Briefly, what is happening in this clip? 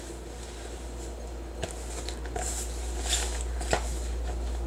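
Hands squeezing and rubbing a crumbly flour-and-baby-oil moon sand mixture in a plastic tub: soft, irregular rustles, crunches and small taps, over a steady low hum.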